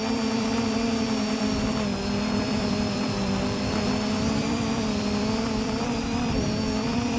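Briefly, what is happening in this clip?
TBS Discovery quadcopter's electric motors and propellers whining steadily, picked up by the onboard GoPro, over a low rushing noise.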